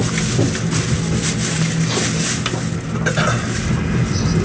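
Steady low hum inside an E217-series commuter train car, broken by scattered short clicks and rattles.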